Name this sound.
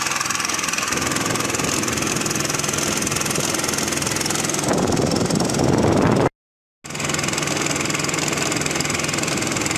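boat motor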